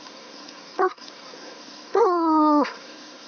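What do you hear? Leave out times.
Coyote barking.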